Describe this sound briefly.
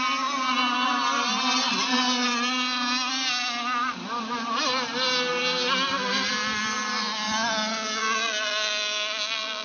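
Several radio-controlled racing powerboats running flat out, their small engines making a high buzz whose pitch wavers and shifts as the boats throttle, turn and pass.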